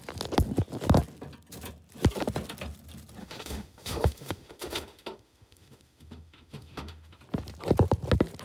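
A red squirrel scrambling frantically inside a wire-mesh live trap, its claws scraping and its body knocking against the wire, making irregular bursts of clicks, rattles and thumps. The bursts come thickest about a second in and again near the end, with a quieter spell between.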